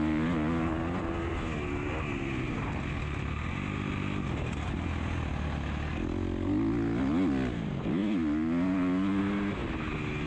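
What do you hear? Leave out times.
Motocross bike engine heard close up from the rider's own camera, revving up hard and dropping back again in four long surges as the bike accelerates down the straights and backs off for the turns.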